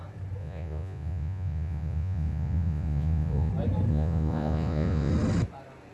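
A deep, low rumble in the interview film's soundtrack that swells steadily louder for about five seconds and then cuts off abruptly near the end, with brief voices and laughter over its last moments.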